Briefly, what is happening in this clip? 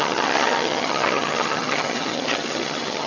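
A small engine running steadily, a constant mechanical drone with a fast pulse.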